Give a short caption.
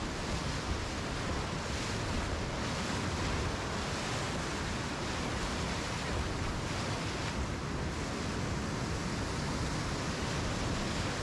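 Whitewater rapid on the Selway River rushing and churning around a raft, a loud steady rush of breaking waves.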